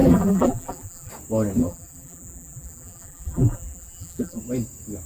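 Steady high-pitched drone of a forest insect chorus, broken by several short bursts of people's voices.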